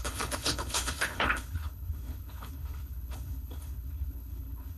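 A deck of tarot cards shuffled by hand: a quick run of soft card slaps and clicks for about the first two seconds, then a few scattered taps as the cards are handled. A low steady hum runs underneath.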